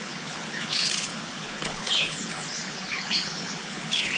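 Wild birds chirping and calling off and on, a few short notes that drop in pitch, over a soft steady outdoor hiss.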